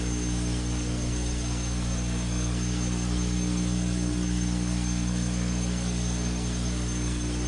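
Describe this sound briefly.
Steady electrical hum with hiss and a faint high whine, unchanging throughout: an empty soundtrack carrying only recording or playback equipment noise.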